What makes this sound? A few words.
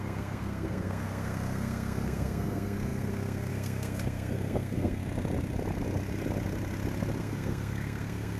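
vehicle engine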